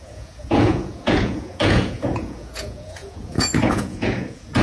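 Handling knocks and clatter as a Honda Shine's metal front brake panel is turned over and worked with a screwdriver on a cardboard sheet. There are several separate knocks, with a sharp, briefly ringing metallic click a little past the middle.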